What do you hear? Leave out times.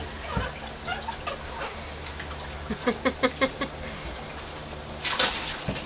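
Kitchen tap running into a stainless steel sink while a plastic bowl is rinsed and scrubbed by hand.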